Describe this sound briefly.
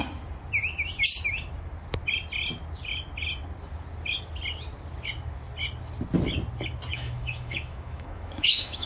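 Birds chirping: quick runs of short, high chirps, with a handful of louder, sharper calls scattered through.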